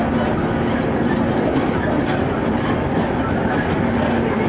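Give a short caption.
Inside a JR West Series 115 electric train running at steady speed: continuous rolling noise of wheels on rail with a steady hum running through it.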